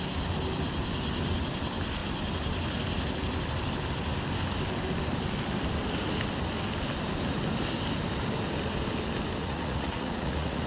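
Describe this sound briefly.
Steady wind noise on the microphone.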